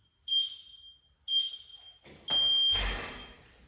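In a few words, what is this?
interval timer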